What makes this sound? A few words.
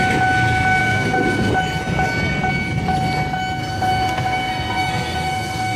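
train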